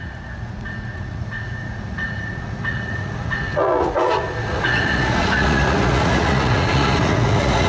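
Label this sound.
passenger train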